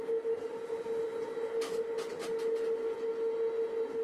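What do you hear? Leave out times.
Uijeongbu Light Rail's rubber-tyred automated train running along its guideway, heard from inside the car: a steady whine over rolling noise.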